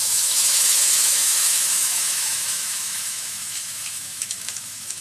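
Ground chili and shallot spice paste dropped into hot oil in a metal wok: a loud sizzle that starts suddenly and slowly dies down, with a few crackles near the end.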